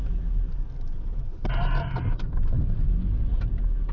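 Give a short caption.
Off-road 4x4's engine running at low revs while crawling over a rocky trail: a steady low rumble with scattered knocks and clicks.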